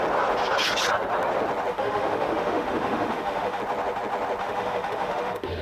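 Ambient electro track: a steady, noisy wash of sound with faint held tones underneath. A bright hiss stops about a second in, and the sound dips briefly and changes just before the end.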